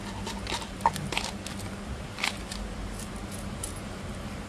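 Small gravel top-dressing tipped from a plastic scoop into a plastic pot around a succulent, the grains clicking in scattered sharp ticks, one louder about a second in, over a faint steady low hum.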